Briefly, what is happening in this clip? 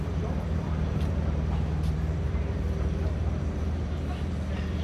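City street ambience.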